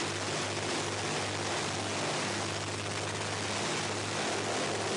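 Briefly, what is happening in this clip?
The twin Rolls-Royce Merlin V-12 engines of a de Havilland Mosquito run steadily on a ground engine run, propellers turning, with a constant rushing propeller noise. The low engine note shifts slightly in pitch a few times.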